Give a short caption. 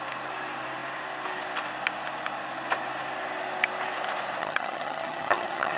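Bobcat S160 skid-steer loader's diesel engine running steadily as its front attachment tears old vines out of the ground, with scattered sharp clicks throughout.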